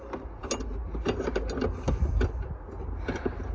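Small irregular metallic clicks and taps of a bolt being fitted and turned by hand at the foot of a car's battery hold-down bracket, over a low steady rumble.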